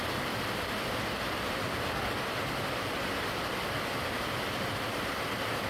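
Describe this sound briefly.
A steady rushing noise, even and unchanging, with no distinct events in it.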